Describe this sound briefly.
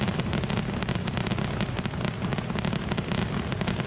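A massed barrage of firework rockets launching and bursting without pause, the bangs so close together that they merge into one deep, unbroken din.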